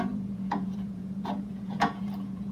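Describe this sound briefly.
A bench-top power saw cutting through the plastic handle and magazine well of a Nerf Rival Apollo.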